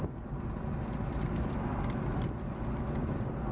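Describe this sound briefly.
Steady low rumble of road and engine noise inside a moving car's cabin.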